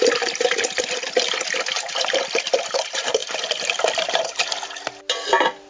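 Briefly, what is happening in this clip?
Water poured from a plastic bottle into a metal kettle on a fire.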